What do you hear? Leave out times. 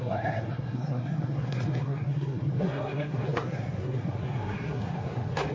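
Engine of a wrecked demolition-derby minivan running with a steady low rumble as it drives slowly past.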